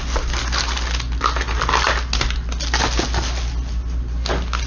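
Plastic wrapping crinkling and crumpling in hands as a sealed trading-card box is unwrapped, in irregular crackles.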